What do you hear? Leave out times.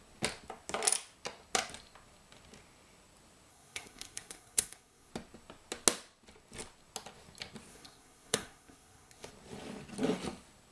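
Plastic Lego bricks clicking and snapping as they are pressed onto a model, with loose pieces knocking against each other and the table. The clicks come irregularly, in short busy clusters.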